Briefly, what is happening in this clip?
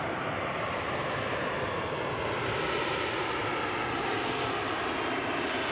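Boeing 737-800 with its CFM56-7B turbofans on final approach, gear down, passing low overhead.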